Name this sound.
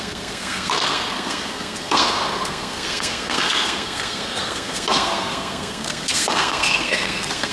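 tennis ball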